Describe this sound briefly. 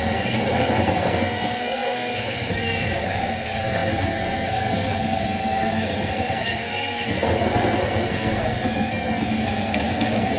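Electric hand mixer running steadily, its beaters creaming butter and sugar in a glass bowl.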